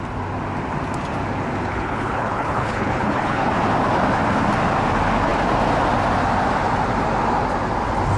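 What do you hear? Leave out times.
Road traffic: two vehicles passing one after the other, their tyre and engine noise swelling and fading.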